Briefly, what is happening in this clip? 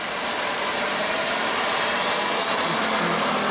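A car driving past.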